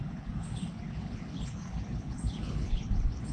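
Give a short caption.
Small birds chirping, many short high chirps scattered throughout, over a low steady outdoor rumble.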